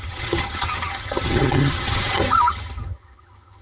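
Specklebelly goose calls, short high yelping notes, over a rumble of wind on the microphone and a few sharp knocks. The sound cuts off suddenly about three seconds in.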